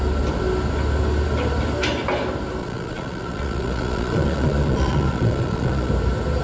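Nitrogen cylinder filling station running: a steady rumble and hiss as gas charges a bank of cylinders through a hose manifold. Two short sharp clicks come about one and a half seconds in.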